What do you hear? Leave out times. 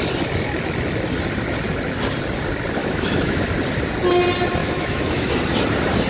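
Empty BOBRYN hopper wagons of a departing freight train rolling along the track with a steady rumble and wheel clatter.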